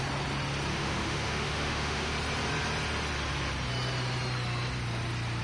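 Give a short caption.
Off-road side-by-side engine running under way.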